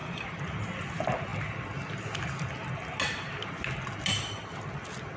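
Silicone spatula stirring chicken pieces through thick yogurt and gram-flour batter in a glass bowl: soft stirring with four sharp clicks of the spatula knocking the glass, the loudest about four seconds in.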